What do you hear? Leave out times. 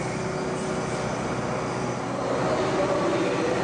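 Steady mechanical drone of a sleeper train standing at a station platform.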